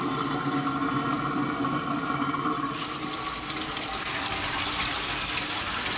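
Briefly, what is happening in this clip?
A full kitchen sink bowl draining through a newly fitted strainer basket, water rushing down the drain.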